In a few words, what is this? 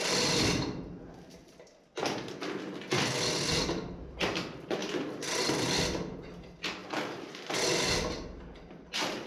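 chain hoist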